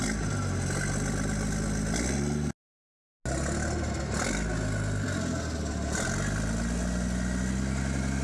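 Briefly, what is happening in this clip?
Old Scania straight-six turbodiesel truck engine running just after a cold start, revved several times.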